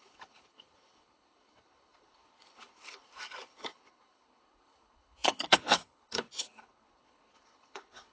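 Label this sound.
hand tools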